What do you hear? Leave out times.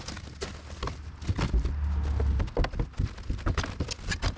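Irregular metal clanks and knocks as a truck's fuel tank is set into its frame brackets and fitted in place.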